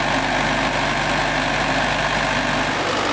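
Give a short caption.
Diesel engine of a pump unit running steadily at a constant speed, driving a water pump.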